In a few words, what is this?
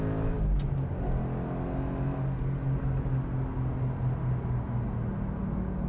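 car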